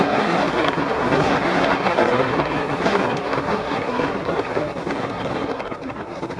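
Wind blowing across the microphone over the wash of a choppy sea, with a brief louder burst just after the start.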